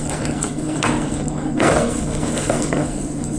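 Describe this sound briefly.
Thin clear plastic acetate egg mould flexing and crackling as a set chocolate shell is popped out of it, with the thin chocolate edges snapping off: irregular sharp crackles and clicks.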